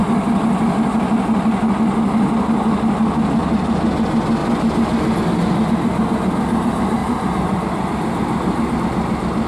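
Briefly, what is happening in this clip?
TEM18V shunting diesel locomotive's engine running under power as it pulls away.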